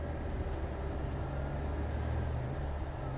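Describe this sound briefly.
A 2013 Jeep Wrangler Unlimited Rubicon's 3.6-litre V6 engine running at low speed while crawling over rock, a low rumble that rises and falls unevenly.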